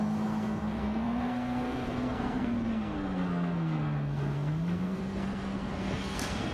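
Kawasaki STX-15F jet ski's four-stroke engine running at speed, with water rushing under the hull. The engine pitch dips for a second or so around the middle as the throttle eases, then rises again.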